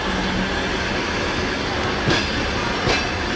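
Passenger coaches of a departing train rolling slowly past, with a steady rumble, two wheel knocks over rail joints under a second apart, and a faint wheel squeal.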